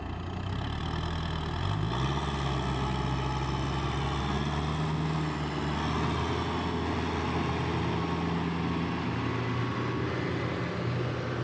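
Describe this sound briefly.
Farm tractor's diesel engine working hard under load while hauling a trailer through deep mud.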